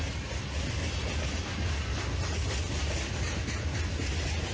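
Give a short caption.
CSX freight train's diesel locomotives approaching and passing while sounding the horn.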